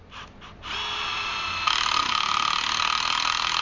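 Cordless drill boring a hole through a metal bracket plate clamped in a vise. A few short clicks come first; the drill starts about a second in and runs steadily, louder as it bites from about two seconds in.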